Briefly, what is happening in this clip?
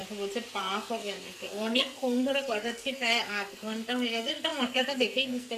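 Mutton and potato curry sizzling in a nonstick kadai as it is stirred and turned with a silicone spatula. A voice sings through it.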